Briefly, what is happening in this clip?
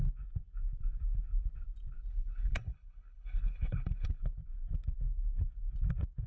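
Irregular heavy thumping and rubbing from a GoPro strapped to a black Labrador retriever as the dog moves about with a chew toy in its mouth, mixed with sharp clicks and the dog's breathing.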